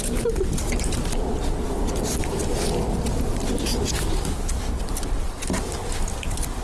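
Rustling and crackling handling noise from a toy poodle puppy's fur rubbing against the phone's microphone, over a low wind rumble. A dove coos in the background.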